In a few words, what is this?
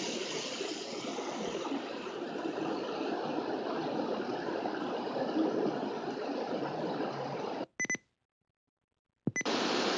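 radio static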